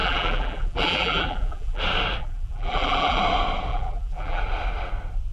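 A man breathing inside a spacesuit helmet: a run of about six breaths, roughly one a second, over a steady low hum.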